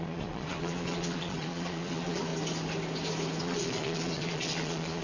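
Kitchen tap running as hands are washed under it, faint, coming in about half a second in, with a steady low hum underneath.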